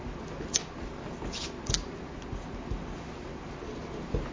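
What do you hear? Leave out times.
Paper scraps rustling and crackling as they are handled and glued, in a few short sharp bursts.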